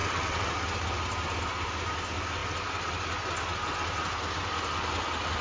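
1993 GMC Jimmy's V6 engine idling steadily, heard from beside the truck.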